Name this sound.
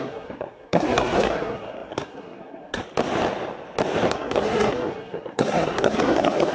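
firework cake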